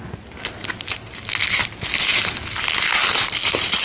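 Clear plastic wrapping around a spool of thread crinkling as it is handled in the fingers. It is faint at first and grows into a dense crackle from about one and a half seconds in.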